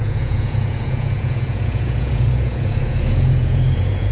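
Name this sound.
truck engine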